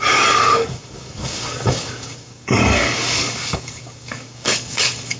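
Breaths and small handling noises, with two sharp clicks a little after four seconds in.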